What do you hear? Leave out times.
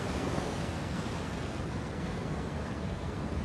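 Rough ocean surf breaking and washing over lava rocks: a steady, full rush of churning water.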